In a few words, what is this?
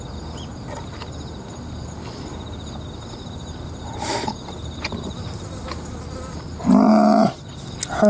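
chopsticks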